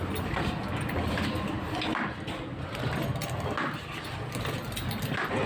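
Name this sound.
footsteps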